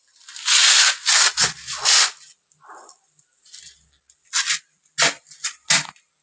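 Rubbing and scraping noises for about two seconds, followed near the end by four short, sharp clicks or taps.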